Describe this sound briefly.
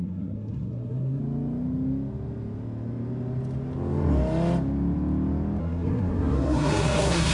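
2017 Dodge Charger Daytona's 5.7-litre Hemi V8 heard from inside the cabin, accelerating hard: its pitch climbs and drops back at about three upshifts.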